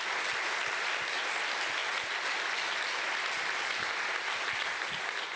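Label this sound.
applause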